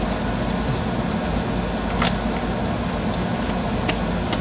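Steady fan-like hum in a kitchen, with a few light clicks from a plastic spice-jar cap being twisted and handled.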